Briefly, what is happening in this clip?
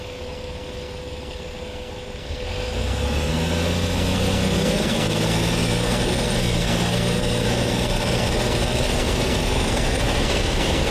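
Car idling with a steady tone.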